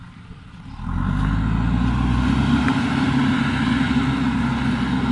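A vehicle engine running steadily, with an even low drone that comes in about a second in after a short, quieter stretch.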